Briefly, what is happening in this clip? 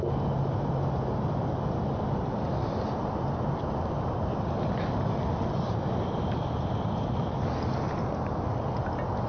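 MSR Reactor backpacking canister stove burning steadily under a pot of broth, an even hiss.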